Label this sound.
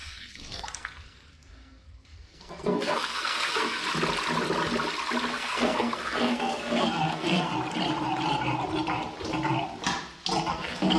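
toilet flush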